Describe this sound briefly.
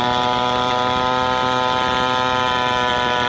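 Two-stroke chainsaw running near full throttle while ripping lengthwise along a sengon log.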